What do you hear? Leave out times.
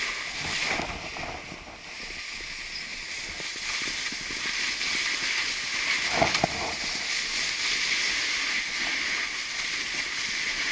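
Snowboard sliding over packed snow.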